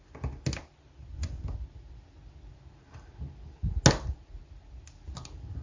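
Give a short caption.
Lock pick and tension wrench working the pins of a euro profile cylinder lock: scattered small clicks and ticks.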